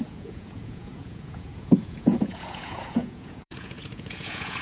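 Several dull knocks from a wooden plank fishing boat as a fisherman hauls in a net line from the bow, over a low steady outdoor background. Near the end there is a short, hissy splash.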